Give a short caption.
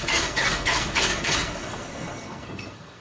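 Freshly rebuilt 1924 Ford Model T four-cylinder flathead engine running on its first start.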